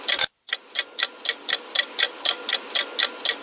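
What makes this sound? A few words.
ticking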